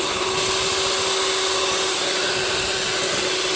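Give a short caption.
Electric mixer beating egg yolks, sugar and oil for cake batter.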